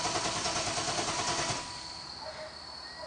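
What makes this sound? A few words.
car starter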